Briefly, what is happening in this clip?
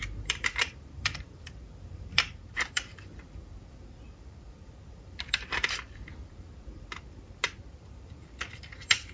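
Scattered light clicks and taps of small diecast toy cars and their packaging being handled.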